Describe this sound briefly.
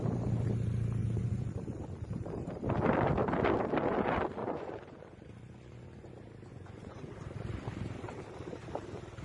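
Several adventure motorcycles riding past on a gravel track, their engines running, with wind buffeting the microphone.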